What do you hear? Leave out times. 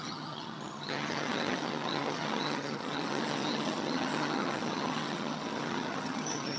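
Short, high bird chirps repeating many times over a steady outdoor background noise.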